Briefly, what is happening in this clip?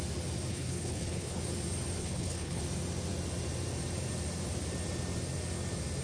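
Single-engine propeller airplane in flight, heard from inside the cockpit: the engine and propeller make a steady, loud drone.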